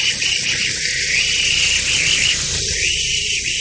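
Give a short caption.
Custom blue G10 double finger spinner on a full-ceramic silicon-nitride bearing, spinning in the hand close to the microphone.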